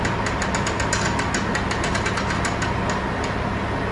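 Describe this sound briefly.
Gate of a Timpte hopper-bottom trailer being cranked open by hand to unload into a receiving pit.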